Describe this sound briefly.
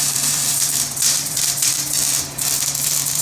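Arc welding on a car's exhaust pipe, welding in an O2 sensor bung: a steady crackle and sizzle from the arc with irregular sharp pops, over a steady low hum.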